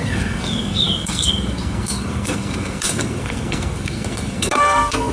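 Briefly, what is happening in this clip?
Kitchen sounds of water splashing, with scattered sharp clinks and knocks of utensils and bowls.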